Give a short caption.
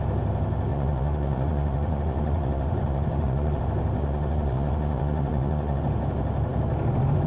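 Caterpillar C9 ACERT diesel engine of an articulated Neoplan AN459 transit bus, heard on board, running with a steady low drone.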